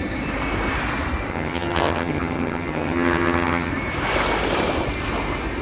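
Steady roar of the Airbus A350-1000's Rolls-Royce Trent XWB-97 turbofans as the airliner passes low and slow with gear down, with a faint high whine and wind gusting on the microphone.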